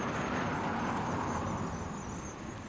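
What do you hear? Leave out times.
Road traffic passing.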